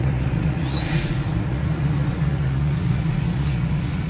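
Steady low hum of a running motor, with one short, high rising chirp about a second in.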